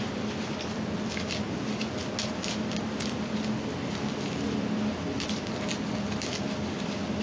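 Fingers twisting and working curly hair: scattered soft crackles and small clicks over a steady background hiss with a faint low hum.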